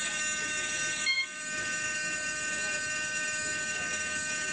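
A steady, loud buzz made of many high steady tones, with faint voices beneath it. About a second in, a short beep sounds and the buzz dips briefly before returning.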